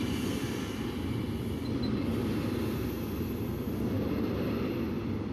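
Container wagons of a freight train rolling past: a steady rumble of steel wheels on the rails.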